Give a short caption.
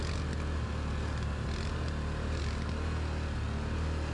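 Can-Am ATV engine running steadily as the quad rides a rough trail, heard from on board.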